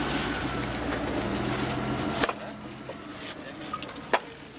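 Concrete paving stones clacking sharply as they are set by hand, a few separate knocks with the loudest near the end. Under the first half a vehicle engine runs steadily, then drops away about halfway through.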